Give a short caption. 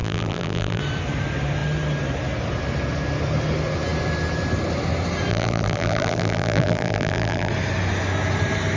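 Busy road traffic: vehicle engines running, with car horns honking, a siren-like wail that rises and falls, and people's voices in the crowd.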